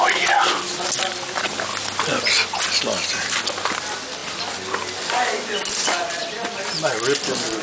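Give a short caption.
Indistinct voices of people talking, mostly too low to make out words.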